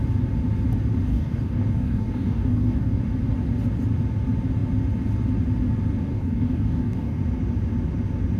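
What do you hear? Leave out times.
Steady cabin noise inside an Airbus A380 in the climb after takeoff: a deep, even rumble of engines and airflow heard by the window.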